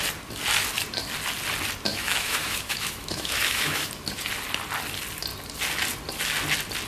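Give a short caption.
A gloved hand mixing and squeezing dumpling filling of minced pheasant and chopped greens in a stainless steel bowl, in rapid moist rustling strokes.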